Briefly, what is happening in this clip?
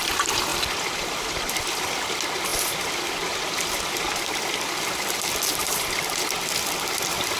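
Small creek running over rocks, a steady rush of water, with a few sharp clicks scattered through it.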